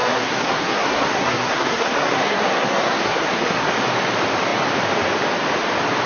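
The Michigamme River rushing through shallow rapids: a steady, even rush of fast-flowing water.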